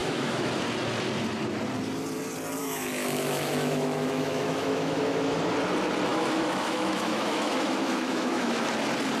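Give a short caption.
A pack of modified race cars running at racing speed, their engine notes rising and falling as the cars pass. The sound is loud and steady.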